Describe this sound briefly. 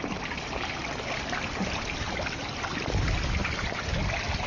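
Garden water feature trickling and splashing steadily.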